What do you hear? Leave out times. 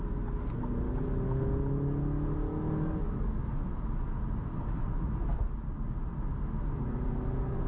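Interior sound of a 2022 Alfa Romeo Giulia Veloce's 2.0 turbocharged four-cylinder engine under way at motorway speed over a steady road and tyre rumble. The engine note rises in steps a few times as the car accelerates through the gears and holds steady at cruise in between.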